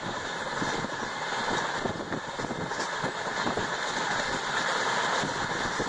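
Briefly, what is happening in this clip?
Running noise of an LHB passenger coach at speed, heard from on board: a steady rumble and rush of wheels on the track, with many small irregular knocks.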